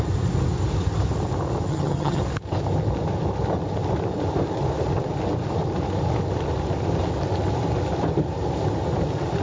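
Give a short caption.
Narrow-gauge steam train running, heard from an open carriage window: a steady rumble of the coaches with wind buffeting the microphone.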